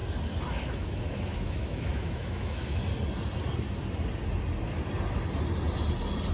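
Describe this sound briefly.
Covered hopper cars of a freight train rolling past at close range: a steady, loud rumble of steel wheels on the rails.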